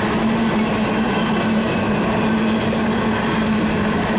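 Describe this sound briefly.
Coal cars of a CSX freight train rolling past on curved track: a steady rumble and rattle of steel wheels on the rails, with a steady low hum underneath.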